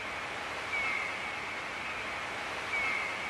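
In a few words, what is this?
chirp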